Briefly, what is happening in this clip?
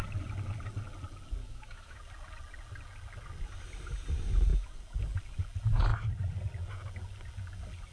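Underwater sound picked up by a camera in its housing.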